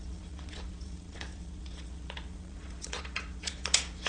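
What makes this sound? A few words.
crab meat handling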